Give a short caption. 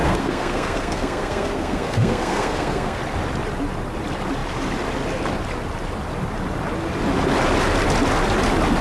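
Sea and wind noise at night on open water.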